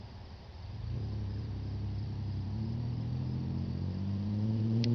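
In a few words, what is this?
truck engine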